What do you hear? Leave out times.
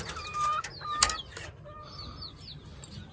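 Domestic hens clucking over many high, short bird chirps, with a couple of sharp knocks.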